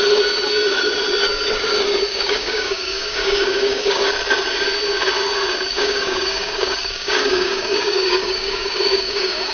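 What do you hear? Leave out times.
Motorized equine dental float grinding down a horse's uneven teeth.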